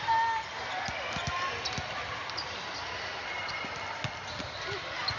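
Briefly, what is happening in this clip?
Volleyballs thudding irregularly on the floor and against hands across a busy multi-court hall, with brief high squeaks of sneakers on the sport-court flooring, over a steady babble of crowd voices.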